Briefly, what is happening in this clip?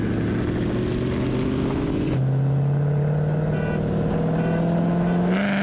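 Cammed, stroked 4.9-litre three-valve Ford V8 of a 2007 Mustang GT with full exhaust, running steadily at part throttle.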